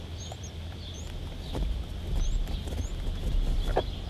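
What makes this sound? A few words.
hen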